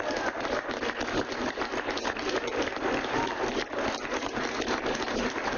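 Audience applauding: a dense, steady run of many hands clapping, with some voices among it.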